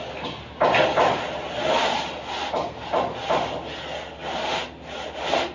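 A plastering tool scraping and rubbing across cement plaster on a wall in an irregular run of strokes.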